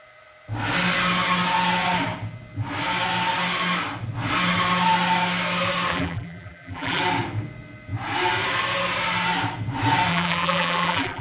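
CNC vertical mill's Z-axis, driven by a Chinese servo motor, running the spindle head up and down in repeated moves. It starts about half a second in: about six runs of one to two seconds each with brief stops, a motor whine that rises and falls in pitch as each move speeds up and slows down.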